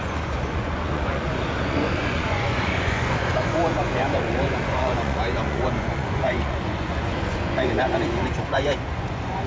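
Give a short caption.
Steady street traffic noise, a continuous low rumble of passing vehicles.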